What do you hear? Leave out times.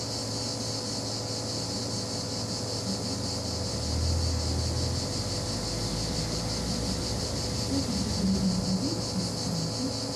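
Steady chorus of insects, a constant shrill hiss that does not let up.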